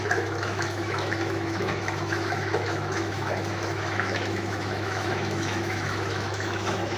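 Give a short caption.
Pedicure spa bowl's whirlpool jet running: water churning and splashing in the basin over a steady low hum.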